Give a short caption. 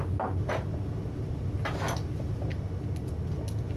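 Small metal screws clinking and clicking as they are picked up and handled to be put back into an LCD monitor's chassis.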